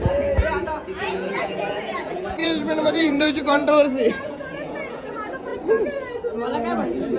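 Several people talking over one another in a lively group chatter, with a voice calling out "nach" ("dance") about three and a half seconds in.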